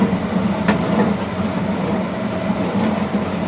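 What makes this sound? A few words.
ladle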